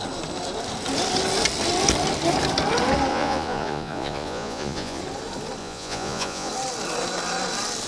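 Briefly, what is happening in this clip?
Electric drive motors and gearing of 1/10-scale Land Rover Defender 90 RC crawlers whining, the pitch wavering up and down with throttle and load as they crawl over dirt, with scattered small clicks and crunches.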